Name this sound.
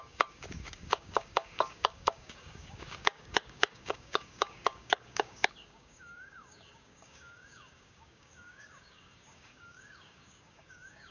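knife chopping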